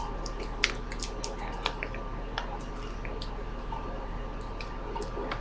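Popcorn kernels popping inside a running microwave oven: scattered sharp pops, a few a second, over the oven's steady hum.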